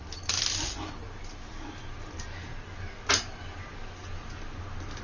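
Small hex screwdriver and quadcopter frame parts being handled as screws are driven in to join the centre plate and arms: a short scraping rustle just under half a second in, a sharp click about three seconds in, and a few faint clicks, over a low steady hum.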